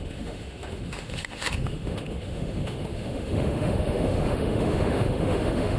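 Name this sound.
wind noise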